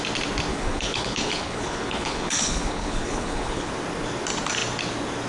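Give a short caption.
Typing on a computer keyboard: short runs of keystroke clicks with pauses between them.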